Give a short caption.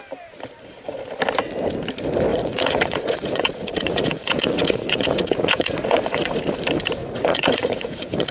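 Four hunting gunshots fired at a fleeing wild boar.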